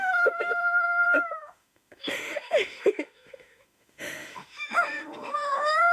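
Small shaggy dog making gurgling howls. The first long call is held for about two seconds, a few shorter sounds follow, then a second long call rises and falls near the end.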